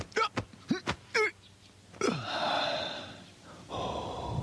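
A person's voice making a run of short, sharp sounds, followed by two long gasping breaths, the first opening with a falling pitch.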